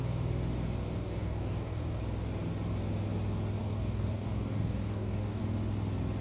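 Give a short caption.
A steady low machine hum and rumble, with a few low tones that shift slightly in pitch now and then.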